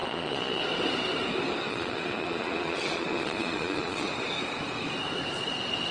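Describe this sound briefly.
R160A subway train rolling into the station and slowing to a stop: a steady rumble of steel wheels on rail, with high squealing tones that shift in pitch.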